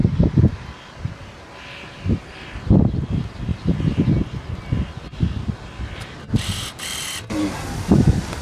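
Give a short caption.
Wind buffeting the microphone in loud, irregular low rumbling gusts.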